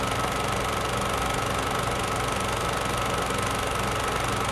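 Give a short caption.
Steady mechanical running noise with a low hum, a fine rapid flutter and a faint thin high tone: an old film projector running.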